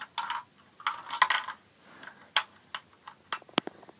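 LEGO plastic parts being handled: a couple of short rustling scrapes, then a run of sharp, separate plastic clicks and taps.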